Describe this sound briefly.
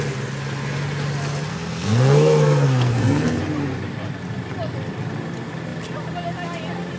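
Pagani supercars' V12 engines idling, blipped in a series of short revs that rise and fall in pitch as the cars creep past in a slow convoy.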